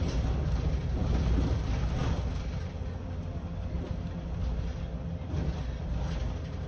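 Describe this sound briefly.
Volvo 7900 Hybrid city bus on the move, heard from the driver's cab: a steady low rumble of drivetrain and tyres on the road, with a few knocks from bumps.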